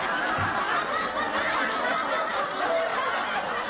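People snickering and laughing.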